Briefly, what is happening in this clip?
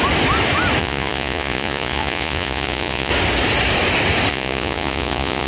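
Ocean surf breaking on a sandy beach: a steady rushing wash, with waves swelling louder a few times.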